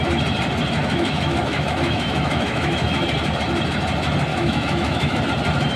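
Rice combine harvester running steadily while harvesting paddy, its engine and threshing machinery making a continuous drone with a faint regular pulse a few times a second.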